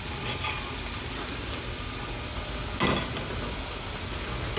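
Small steel parts in a stainless wire strainer fizzing in a pot of hot parkerizing solution, a faint steady hiss, as the strainer is jiggled; its wire frame clinks sharply against the steel pot twice, once past the middle and again near the end.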